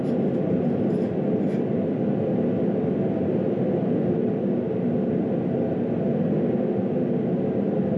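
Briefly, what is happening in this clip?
Forced-air shop heater running with a steady, even roar.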